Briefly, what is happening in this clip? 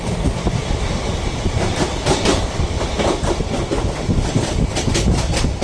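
Train running, heard from on board.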